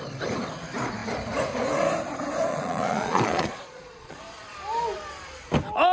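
Traxxas X-Maxx RC monster truck running flat out, its brushless electric motor whining under a rushing noise of big tyres on concrete, which falls away about five and a half seconds in. Near the end comes a loud, drawn-out shout.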